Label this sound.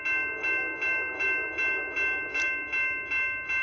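crossing bell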